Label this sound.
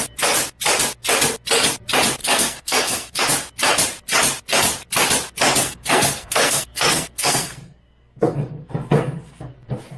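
nail gun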